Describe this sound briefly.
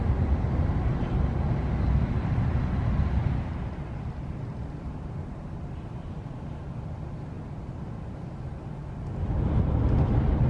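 Steady low rumble and rush of a Shinkansen bullet train running at about 260 km/h, heard from inside the passenger cabin.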